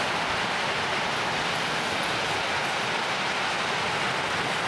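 Steady rushing of sea surf breaking on the shore, an even noise with no break or distinct event.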